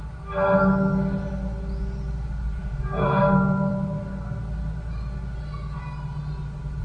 Kaliningrad, Russia, singing railings
contact microphones on the railings
Kaliningrad, Kaliningradskaya oblast, Russia, 8 June 2019